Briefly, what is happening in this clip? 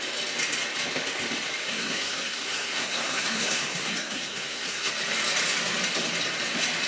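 Battery-powered Distler H0 toy train running on metal sectional track: the small electric motor's steady whir mixed with the rattle of wheels and cars over the rails.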